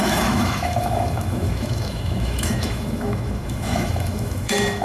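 Metal slotted spoon stirring boiled chickpeas through masala in a metal kadai. There are two sharp clanks of spoon against pan, one just after the start and one near the end with a brief ring, and soft wet stirring in between.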